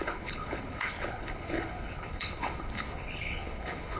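A person chewing a mouthful of rice and raw cucumber, faint, with scattered sharp mouth clicks and smacks, two louder ones about a second and two and a half seconds in.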